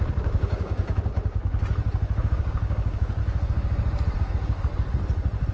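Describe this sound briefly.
Motorcycle engine running steadily while being ridden, with a fast, even low pulsing from the exhaust under road and wind noise.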